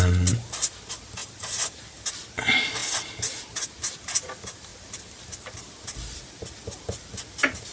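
Broad felt-tip marker rubbing and scratching across paper in many short, faint strokes.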